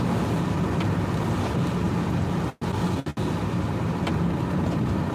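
Steady low hum of a running car heard from inside the cabin. The sound cuts out to silence twice, very briefly, about halfway through.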